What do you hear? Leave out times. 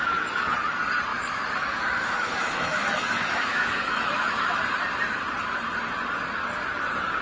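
City street traffic: a steady hum of cars.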